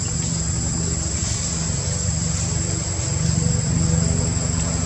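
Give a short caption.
Insects droning steadily in the forest, one unbroken high-pitched tone.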